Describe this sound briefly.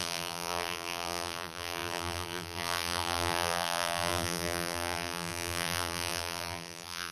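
High-pressure water jet from a pressure washer wand hitting a plastic interior panel in a steady hiss, blasting off loose, flaking texture coating.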